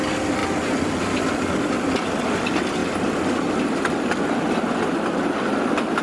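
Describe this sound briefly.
Miniature ride-on locomotive pulling passenger cars along the rails.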